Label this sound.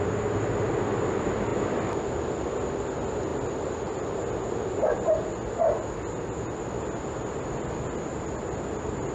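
dog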